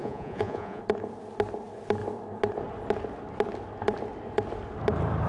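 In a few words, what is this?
footsteps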